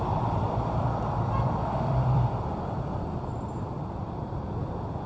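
Busy city-street traffic: cars and motorbikes running and passing close by in a steady wash of engine and tyre noise, briefly a little louder about two seconds in.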